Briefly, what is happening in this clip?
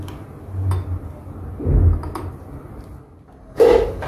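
Handling of a small electric spice grinder loaded with nutmeg: a few faint clicks and short low hums.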